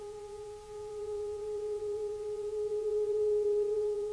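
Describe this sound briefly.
Sustained drone on a single held pitch, a nearly pure tone with faint overtones.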